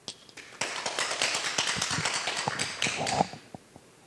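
Applause from a small audience: a few scattered claps, then a burst of clapping lasting about two and a half seconds that dies away near the end.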